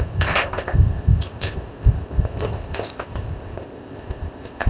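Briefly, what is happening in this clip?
Irregular clicks, scrapes and low knocks from hand work on an electrical switchboard: a screwdriver at the terminal screws and the board and its wires being handled and shifted.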